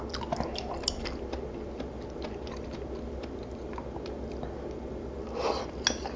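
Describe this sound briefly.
Close-miked eating of pork-bone soup and radish kimchi: wet chewing with many crisp crunches from crunchy seokbakji radish.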